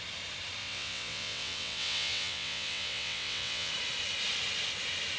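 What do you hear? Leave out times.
Beyer-Garratt steam locomotive 6029, of the NSWGR AD60 class, giving off a loud, steady hiss of escaping steam as it moves slowly forward.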